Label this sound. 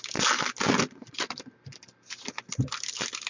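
foil wrapper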